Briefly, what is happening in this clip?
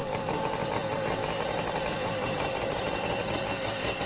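Two-stroke jet ski engine running at idle on its trailer with a garden-hose flush kit hooked up, rinsing salt water out of the engine after an ocean ride.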